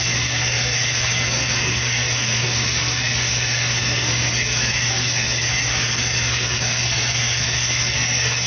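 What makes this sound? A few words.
torch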